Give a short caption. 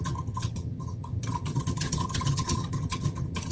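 Typing on a computer keyboard.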